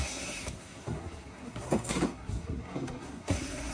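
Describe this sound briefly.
Screwdriver working screws out of the plastic dashboard of a children's ride-on car: three short scraping, rattling bursts from the screwdriver and the plastic panel being handled.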